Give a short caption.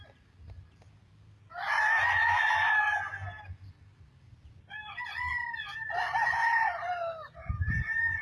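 Gamefowl roosters crowing one after another, about ten crows in turn, some loud and close and others fainter from birds further off.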